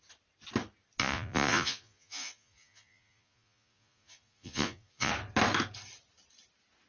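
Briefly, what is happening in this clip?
A 5/16-inch round hole punch driven through a leather strap by blows of a plastic-headed mallet, giving sharp knocks in four separate groups of two to five blows, one group per hole, with pauses between.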